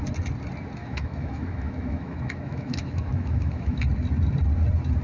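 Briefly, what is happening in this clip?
Low rumble of a car driving along a road, heard from inside the cabin, swelling and easing, with faint small clicks and rattles.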